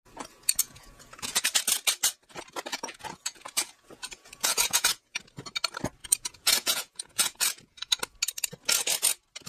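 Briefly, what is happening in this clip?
Wrench clinking and clicking against steel nuts and bolts while a hub is bolted onto a steel go-kart chain sprocket: many short irregular metallic clinks.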